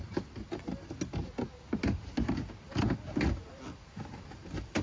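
A Subaru Ascent's cargo-area tray being worked loose by hand: an irregular series of sharp knocks and clatters, the loudest few in the middle and near the end.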